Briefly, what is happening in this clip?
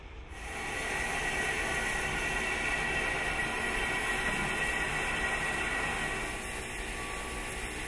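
Steam locomotive CFL 5519 at close range.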